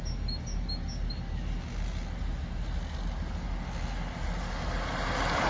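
Road traffic: a steady low engine rumble from vehicles standing at the bridge, then a car passing close by near the end, its noise swelling up.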